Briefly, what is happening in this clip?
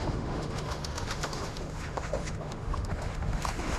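Water splashing and crackling as a hooked bonito thrashes at the surface beside the boat, over a low steady hum.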